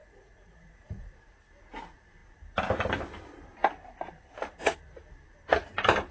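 A plastic chainsaw top cover being handled and pressed into place by hand: a scraping rustle about three seconds in, then several sharp clicks and knocks.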